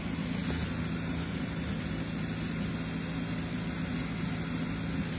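Steady low mechanical hum, like an engine running nearby, under outdoor background noise.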